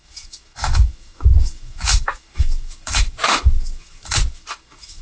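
Rigid plastic card holders being shuffled in gloved hands: a string of short clacks and rustles as each cased card is slid to the front of the stack.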